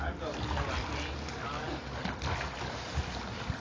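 Wind rumbling on the microphone over faint water sloshing and splashing from a person swimming in a pool.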